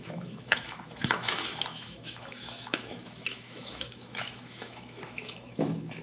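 Close-up eating sounds: biting and chewing into a fried-chicken Krunch burger and mouthfuls of spiced rice, with scattered sharp, irregular mouth clicks and crunches.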